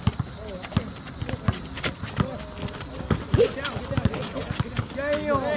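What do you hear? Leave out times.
A basketball bouncing and dribbling on an outdoor asphalt court, with scattered knocks throughout, and players shouting.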